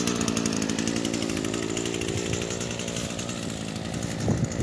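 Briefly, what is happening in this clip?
A small gasoline engine running steadily.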